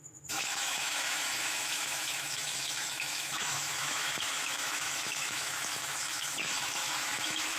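Batter-coated baby corn deep-frying in hot oil in a frying pan: a sizzle that starts suddenly about half a second in as the pieces go into the oil, then keeps up steadily with scattered pops and crackles.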